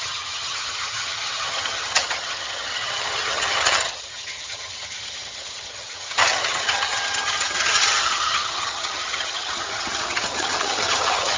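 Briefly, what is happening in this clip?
Plarail toy train's small battery motor running, with its plastic wheels rattling over the plastic track and several sharp clicks.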